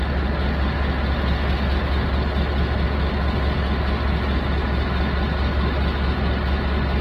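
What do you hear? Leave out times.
Diesel-electric locomotive engine idling with a steady low throb as it stands on the roundhouse turntable while it is turned.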